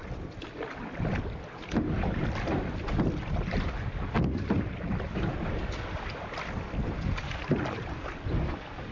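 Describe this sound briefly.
Canoe being paddled with a wooden paddle: repeated splashes and water sloshing from the strokes, with a few sharp knocks, over steady wind rumble on the microphone.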